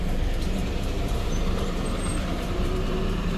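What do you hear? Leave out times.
A Volvo B8RLE diesel city bus passes close by at low speed, its engine running steadily.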